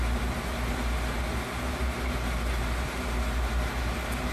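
Steady low rumble with a faint, even hum above it: constant background machine noise.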